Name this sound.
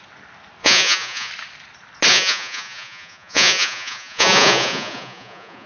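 rifle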